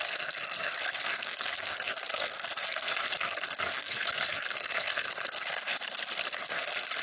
Soundscapes > Nature
Insane Pointy Marble stream
waterstream, trickle, river, drops, stream, water